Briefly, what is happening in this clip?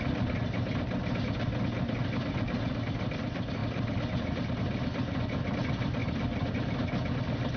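Vintage single-cylinder two-stroke diesel tractor engines running with a steady rhythmic chug.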